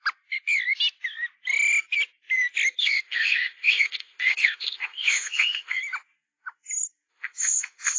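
Recorded common blackbird calls used as a hunting lure: a dense run of chattering, warbling notes with quick pitch glides for about six seconds, then a string of short, sharp call notes.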